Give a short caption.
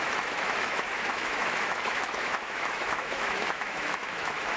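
Theatre audience applauding steadily, a dense sustained ovation.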